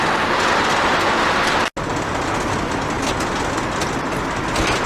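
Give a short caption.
Road noise inside a moving motorhome's cabin: a steady rumble and hiss of tyres and engine at motorway speed.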